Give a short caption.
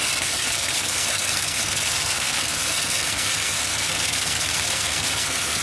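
Bristol Hercules fourteen-cylinder, double-row sleeve-valve radial aircraft engine running steadily on a test stand, its propeller turning.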